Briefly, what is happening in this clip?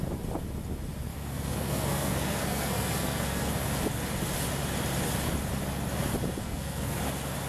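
Steady outdoor din of a city construction site.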